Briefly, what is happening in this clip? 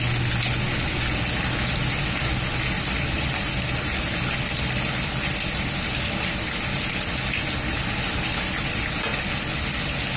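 Light rain falling steadily, a soft even hiss with scattered individual drops tapping.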